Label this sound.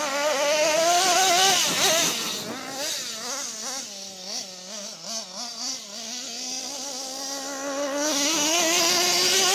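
RC car engine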